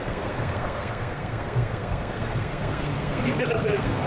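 Sea surf washing on the rocks at the foot of the cliff, a steady rushing noise, with wind on the microphone. A person's voice comes in near the end.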